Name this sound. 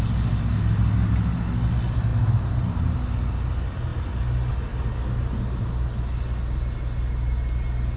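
ambient rumble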